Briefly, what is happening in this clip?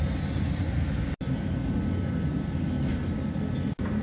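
Steady low rumbling machine-like noise, such as a shop heater or blower running.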